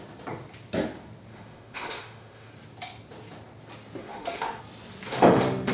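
Irregular metal clanks and knocks as a drill-press head is fitted and clamped onto a solid round steel column. The loudest clank, with a short ring, comes about five and a half seconds in.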